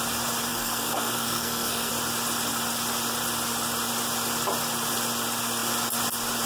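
Food frying in a skillet, a steady low sizzle under a constant electrical hum, with a few faint clicks from a small grinder being handled.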